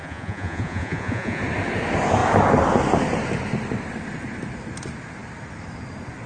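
A passing car: its road noise swells, peaks about two and a half seconds in, then fades away over a second or two.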